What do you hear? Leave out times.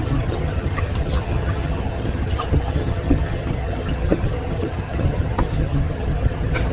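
Close-miked eating sounds of someone eating fried tilapia by hand.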